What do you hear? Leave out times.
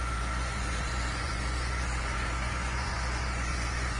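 Sandblasting rig running on a cement tanker's steel tank: a loud, steady deep drone with a constant high whine and a hiss on top.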